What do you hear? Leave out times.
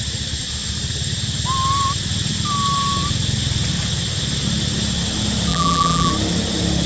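Steady drone of insects in the trees.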